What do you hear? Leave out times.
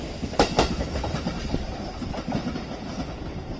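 A JR 251-series Super View Odoriko electric multiple-unit limited express pulling out and gathering speed. Its wheels click over the rail joints in repeated close pairs, and a motor tone rises in pitch as it accelerates.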